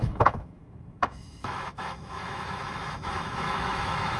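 A few handling clicks and a knock, then, about one and a half seconds in, a handheld gas brazing torch lights and burns with a steady hiss that slowly grows louder, as it heats the compressor's discharge and suction pipe joints for brazing.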